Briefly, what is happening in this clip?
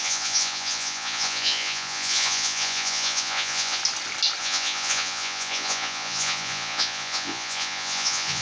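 Small shrimp kofta balls deep-frying in hot oil in a karahi: a steady sizzle with frequent small crackles and pops.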